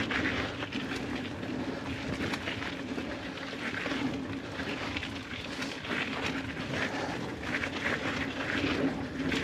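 Santa Cruz Hightower LT mountain bike rolling fast down a packed-dirt trail: the tyres rumble over the ground and the bike rattles with small clicks over bumps and rocks. A steady low hum and wind noise on the helmet camera's microphone run under it.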